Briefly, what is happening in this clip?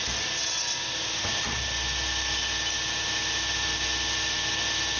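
A motor-driven workshop machine running steadily with a constant hum and whine.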